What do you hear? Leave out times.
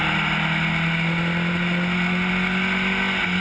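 SK Lite modified race car engine, heard from inside the cockpit at racing speed.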